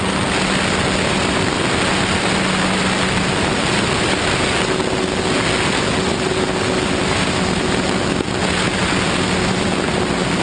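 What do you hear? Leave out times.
Onboard sound of an FPV radio-controlled foam airplane in flight.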